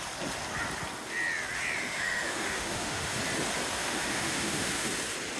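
Steady wash of surf and wind noise on the beach, with a few short wavering calls from about one to two and a half seconds in.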